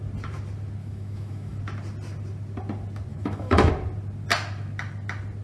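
Plastic cat flap swinging shut after a cat has pushed out through it, clacking against its frame: a soft knock about three and a half seconds in, a sharper click a second later, then a couple of lighter taps as it settles.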